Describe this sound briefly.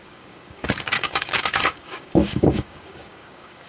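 A deck of oracle cards being hand-shuffled.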